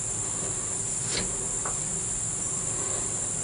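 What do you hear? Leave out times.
Steady, high-pitched insect chorus.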